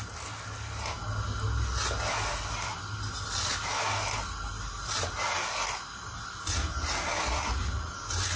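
Chef's knife slicing a red bell pepper into thin strips on a plastic cutting board, a soft cut-and-tap about once a second.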